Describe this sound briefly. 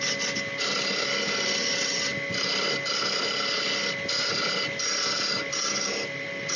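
Wood lathe running with a turning tool cutting a spinning wooden spindle. The cut makes a rasping scrape full of rapid, irregular clicks as shavings peel off, over a steady high hum from the machine.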